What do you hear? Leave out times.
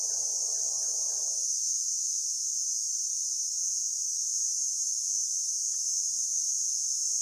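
Steady, loud, high-pitched drone of a tropical forest insect chorus.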